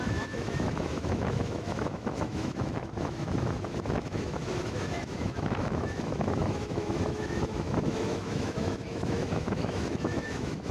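Electric suburban EMU train running, heard from its open doorway: a steady rumble of wheels on the rails mixed with wind buffeting the microphone.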